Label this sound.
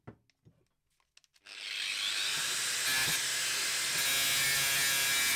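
angle grinder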